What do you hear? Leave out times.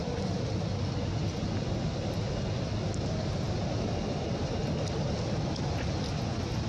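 A steady low rumbling noise, even in level throughout.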